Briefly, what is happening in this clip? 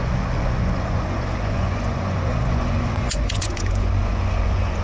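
Steady rush of a shallow river running over rocks, under a low rumble.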